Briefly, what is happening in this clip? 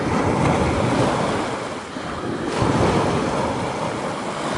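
Sea waves washing up on the shore.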